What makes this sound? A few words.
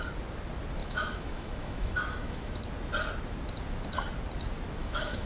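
computer mouse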